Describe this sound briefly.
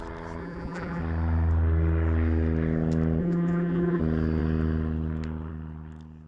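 Single-engine propeller plane flying by.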